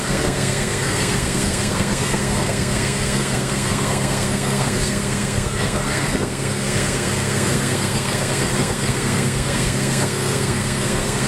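Tour boat's engine running underway with a steady drone, over the rush of its churning wake and wind buffeting the microphone.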